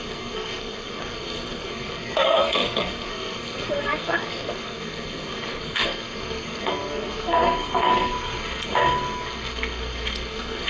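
Spoon knocking and clinking against a glass bowl while gelatin powder is stirred into hot water to dissolve it, the bowl ringing briefly after several strikes. About two seconds in comes a louder clatter, the aluminium pot being set down on the stone counter.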